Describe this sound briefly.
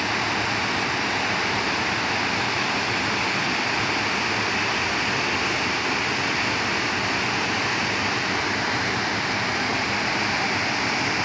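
Steady rushing noise of a tall cascading waterfall, an even hiss with no breaks.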